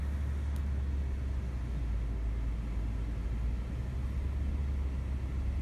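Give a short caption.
Low, steady rumble of a car driving, heard from inside the cabin: engine and road noise, the deep drone dropping and rising in pitch a few times.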